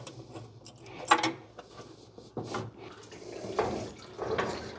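Metal hand tools clinking and clanking in an engine bay while a radiator hose fitting is worked loose: a few sharp clicks about a second apart.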